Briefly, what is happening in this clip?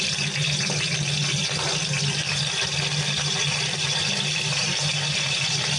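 Whole spices (cinnamon, cloves, star anise) sizzling steadily in hot oil in a pan, with a steady low hum underneath.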